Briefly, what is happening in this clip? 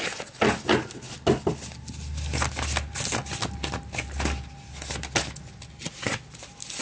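A deck of divination cards handled close to the microphone: card stock rustling and flicking, with scattered sharp taps.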